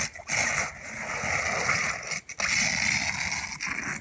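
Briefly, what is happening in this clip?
Rustling and crinkling of a yurt's canvas window flap and a foil-faced reflective window panel being pulled down and handled, after a couple of light clicks.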